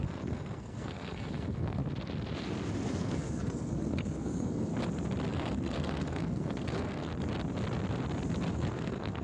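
Strong gusting wind buffeting the microphone in winds of up to 80 km/h, over choppy harbour water with waves splashing.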